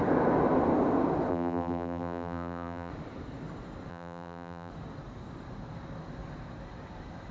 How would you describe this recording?
As you descend this trail in the woods you would think something sinister is occurring off in the distance. Rest assured it is just sounds of delight from Six Flags Amusement Park and most prominently the Screamin’ Eagle roller coaster. When it opened in 1976 for America's Bicentennial it was noted by the Guinness Book of World Records to be the largest and fastest wooden roller coaster. The DeClue trail is in Greensfelder County Park part of the Henry Shaw Ozark Corridor.